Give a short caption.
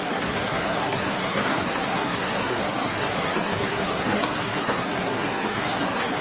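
A steady, unbroken rush of flowing water.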